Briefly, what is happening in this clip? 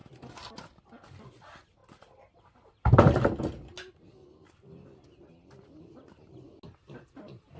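Farmyard chickens clucking.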